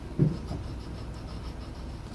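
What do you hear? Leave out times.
Graphite pencil scratching faintly on paper while drawing a face's eyes and mouth.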